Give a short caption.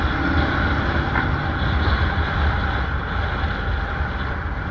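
Honda NC750X DCT motorcycle's parallel-twin engine running while riding, with road and tyre rumble.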